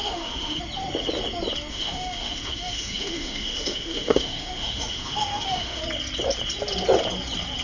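Sliced onion and green chillies frying in oil in a steel kadai, with a faint crackle and two short knocks about halfway and near the end. Under it runs a steady high drone with chirps.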